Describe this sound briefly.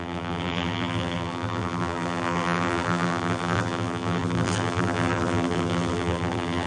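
A motor vehicle engine running steadily.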